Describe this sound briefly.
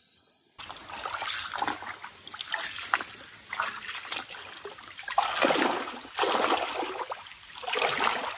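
A shallow stream trickles while hands slosh and splash in the water at irregular intervals, gathering snails.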